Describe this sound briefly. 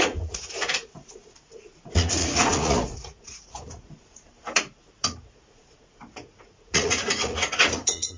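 A metal spoon scraping and scooping powder in a plastic tub.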